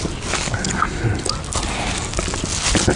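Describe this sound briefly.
Close-miked mouth sounds of eating a spoonful of ice cream from a root beer float: soft smacking and chewing with a few sharp clicks.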